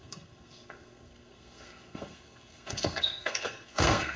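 Metal transmission parts handled on a steel workbench: a few light clicks and scrapes with a brief high squeak, then a loud metal clunk about four seconds in as the 4L60E clutch drum and its shaft are picked up and knocked against the bench.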